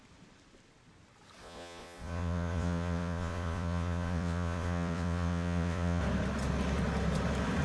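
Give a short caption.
Engine and dirt-road rumble heard inside a moving safari vehicle's cabin.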